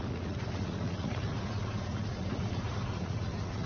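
A thick chicken, potato and tomato sambal simmering in a frying pan while a wooden spatula stirs it, with a few soft knocks, over a steady low mechanical hum.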